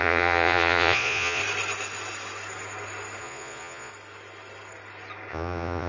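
Metal lathe running while a twist drill in the tailstock bores into a brass bar, with cutting noise at first and then a thin, steady high-pitched whine during the drilling. The sound drops about five and a half seconds in as the chuck comes to rest.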